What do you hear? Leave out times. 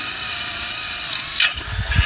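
Cordless drill boring a bolt hole through steel square tubing and its bracket plate.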